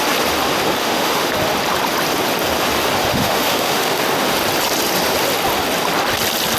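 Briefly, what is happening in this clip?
Choppy sea water washing and sloshing around a sea kayak and surf breaking against sea cliffs, with wind buffeting the microphone.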